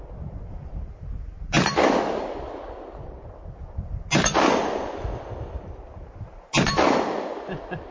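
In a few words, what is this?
pistol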